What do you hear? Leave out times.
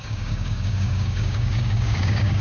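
1972 Chevrolet El Camino SS's V8 running through its exhaust.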